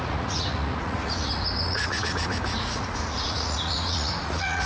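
Small birds chirping: brief high chirps and two quick trills of rapid high ticks, one about two seconds in and one near the end, over a steady low background hum.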